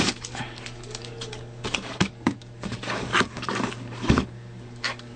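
Clear packing tape being peeled and torn off a cardboard box: irregular crackling rips and clicks, over a steady low hum.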